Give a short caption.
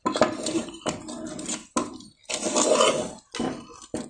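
Steel ladle stirring watery mutton masala in a pressure cooker: irregular scrapes and clinks of the ladle against the pot, with the wet sound of the masala being churned.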